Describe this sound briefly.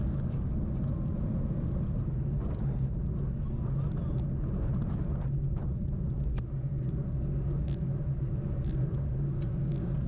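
Wind rushing over the microphone of a camera on a moving road bicycle, with a steady low rumble of tyres on asphalt and many short sharp clicks scattered throughout.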